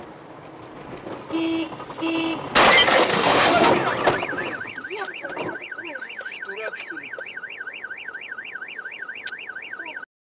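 Two short car-horn beeps, then a loud collision crash about two and a half seconds in. A car alarm then warbles up and down at about three to four sweeps a second until the sound cuts off suddenly near the end.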